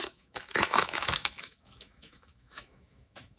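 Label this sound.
foil wrapper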